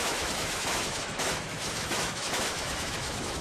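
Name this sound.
paper tearing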